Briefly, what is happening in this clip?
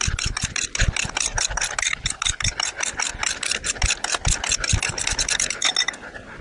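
Socket wrench ratchet clicking rapidly in three runs.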